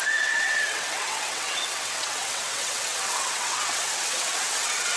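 Steady rush of water from the water slides, with distant voices and a brief high-pitched squeal about half a second in.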